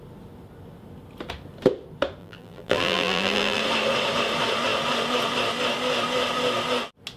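A few clicks and knocks as the cup is set on a NutriBullet, then the NutriBullet blender motor runs steadily for about four seconds, blending young coconut flesh with its water, and cuts off suddenly.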